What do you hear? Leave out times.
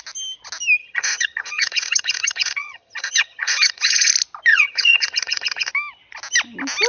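Male Australasian figbird calling very loud at close range: a quick jumble of harsh, wheezy squawks, short swooping whistles and clicks, one after another.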